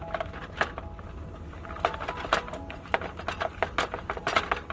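Hands mixing spiced fish pieces in a plastic bowl: irregular soft clicks, taps and squelches of the wet fish against the bowl.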